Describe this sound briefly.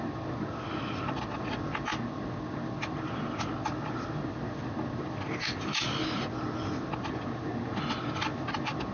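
Scattered light clicks and taps of a long clay blade pressed down through polymer clay onto the work surface and handled, over a faint steady hum.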